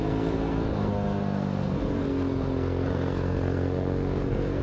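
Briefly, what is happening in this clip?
Racing kart engine heard from the driver's seat at full race pace.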